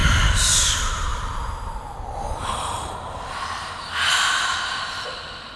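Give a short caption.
Two breathy whooshing swells.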